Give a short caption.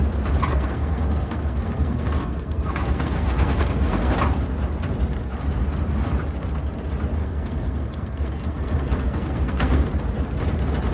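A car driving along, its engine and tyres making a steady low rumble, with occasional faint light ticks or rattles.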